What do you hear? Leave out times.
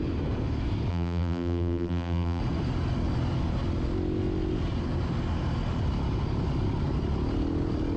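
Off-road motorcycle engine running hard along a trail, its revs rising and falling again and again as the throttle is rolled on and off, under a loud, rough noise that never lets up.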